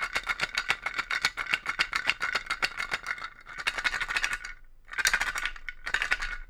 Sound effects > Other
I recorded this recently because I wanted some kind of sound that'd be similar to candies being shaken about in a gumball machine. And I had a bunch of pencil cap erasors and a half-plastic half-glass (I think?) box. Might want to see if I can do the same with some actual gumballs, though. Recorded in Audacity on Linux with a RODE NT1, going through a Behringer U-Phoria UM2. No post-processing was done.